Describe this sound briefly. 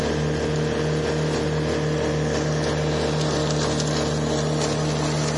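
Antonio Carraro TC5800F compact tractor's diesel engine running steadily at working speed while it drives a mulcher shredding grass and brush.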